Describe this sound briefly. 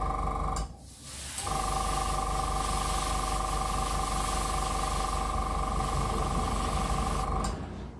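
Airbrush compressor running with a steady hum and a hiss of air through the airbrush, set to 30 psi.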